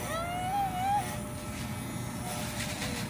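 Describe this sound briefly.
Corded electric dog clippers buzzing steadily as they cut through a shaggy dog's coat.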